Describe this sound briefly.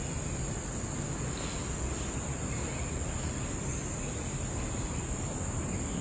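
Steady high-pitched insect chorus.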